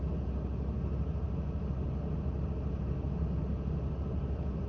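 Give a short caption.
Cummins ISL diesel engine of a 2009 Nabi 40LFW diesel-electric hybrid transit bus running: a continuous low rumble whose pitch shifts as the engine speed changes.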